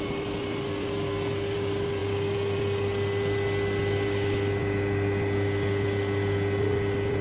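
CWT Industries crankshaft balancing machine spinning a crankshaft on its belt drive: a steady, unchanging hum with a faint high whine. It is a test spin that measures how much unbalance is left after weight has been drilled out of the counterweights.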